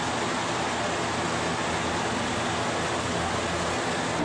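Large barn circulation fans running: a steady, even rushing noise, with faint voices under it.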